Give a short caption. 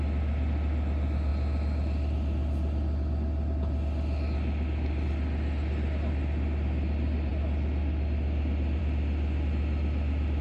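Long Island Rail Road diesel locomotive standing at the platform with its engine running: a loud, steady low hum with a constant whine above it.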